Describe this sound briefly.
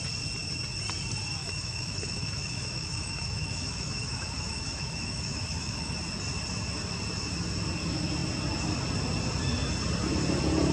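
Outdoor ambience.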